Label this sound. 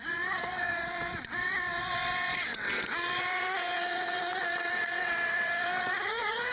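RC car engine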